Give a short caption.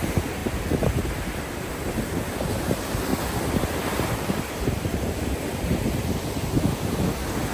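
Ocean surf breaking and washing up a sandy beach.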